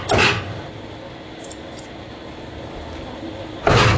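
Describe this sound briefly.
Knife chopping through a whole roast chicken onto a chopping block.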